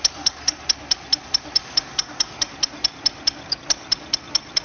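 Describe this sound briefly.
Single-cylinder Bruneau stationary engine running steadily under belt load.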